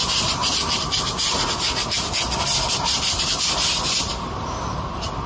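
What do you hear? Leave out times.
Chinese ink brush with splayed hairs rubbed and scrubbed across paper in a quick run of short scratchy strokes, pressing dark ink into a painted rock with the dry-brush technique.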